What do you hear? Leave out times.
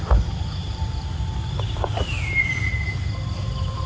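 Outdoor ambience among a troop of macaques.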